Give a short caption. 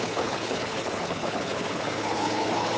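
Suzuki GSX-R 1000 inline-four motorcycle engine heard on board while riding, over wind rush. It runs steadily.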